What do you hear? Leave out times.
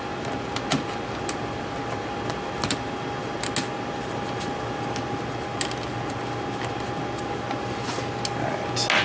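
Scattered light clicks and taps of a small screwdriver and screws against the metal case and cooling fan of an opened MacBook Pro laptop.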